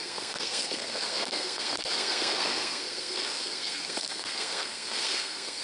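Close scuffing and sharp taps as a long-haired dog's fur and snout bump against the phone, with a loud double tap about one and a half seconds in.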